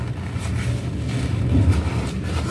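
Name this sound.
cutlery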